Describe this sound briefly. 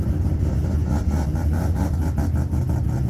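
Mazda RX-7 (third-generation FD) rotary engine idling close by, a loud, steady low drone with no pauses.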